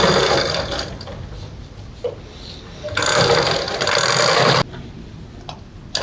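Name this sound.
machine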